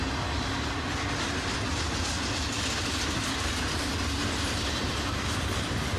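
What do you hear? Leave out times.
Union Pacific diesel locomotives (SD70ACE-type) under power pulling a double-stack container train past.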